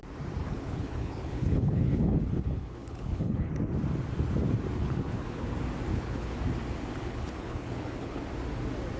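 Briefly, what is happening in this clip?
Outdoor city background noise: a steady low rumble of road traffic.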